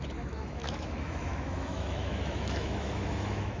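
Road traffic on a wide city street, a steady rumble that swells about two seconds in, with wind buffeting the microphone.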